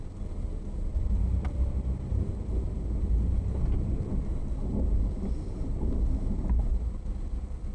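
Vehicle driving slowly on a rough, partly snow-covered dirt road, heard from inside the cabin: a steady low rumble of engine and tyres, with a few sharp knocks and rattles as it jolts over bumps, several of them near the end.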